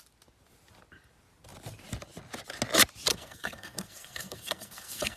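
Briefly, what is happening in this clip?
Cardboard NBA Hoops Premium Stock blaster box being torn open and its foil-wrapped card packs pulled out.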